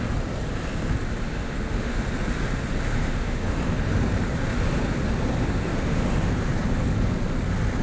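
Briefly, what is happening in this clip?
Steady road and wind noise inside a moving car: an even rush of tyre and wind sound that holds level throughout.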